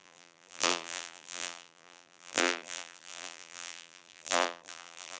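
A plastic-bagged block of stiff pottery clay dropped onto a concrete floor three times, just under two seconds apart: each drop a heavy thud followed by the crinkle of the plastic bag. The dropping jars the regelled plasticizer loose so the stiff clay softens.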